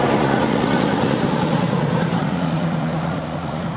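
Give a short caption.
Scania R560's straight-piped V8 diesel engine running as the truck drives past.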